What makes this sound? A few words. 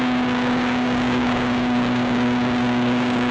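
model airplane motor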